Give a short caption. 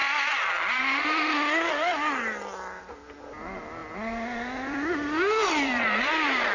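Small nitro engine of a Redcat Racing RC buggy revving up and down as the buggy is driven hard. Its buzzing pitch keeps rising and falling with the throttle.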